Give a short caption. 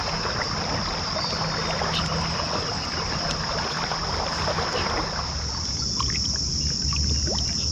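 Steady high-pitched drone of insects.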